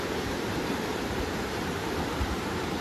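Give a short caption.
Shallow river rushing and splashing over rocks and small rapids: a steady, even rush of water.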